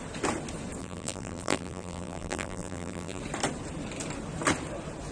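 Packaged goods handled and set into a plastic shopping basket: scattered sharp clicks and knocks, roughly one a second, over a steady background hum.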